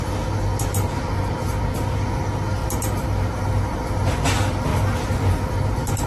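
Scattered light clicks and taps, a few seconds apart with a small cluster near the end, over a steady low hum in a small room.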